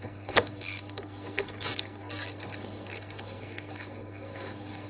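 Irregular clicks and scraping of a hand tool working a bolt on a motorcycle's footpeg bracket, with gloved hands rustling, loudest in the first three seconds. A steady low hum runs underneath.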